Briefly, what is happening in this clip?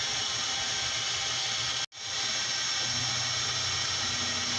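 CNC knee mill's end mill cutting the outer wall of a 2017 aluminium billet: a steady spindle and cutting whine with a strong hiss from the coolant-mist nozzle.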